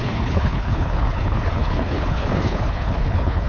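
Steady vehicle running noise with wind rushing over the microphone while moving along a road.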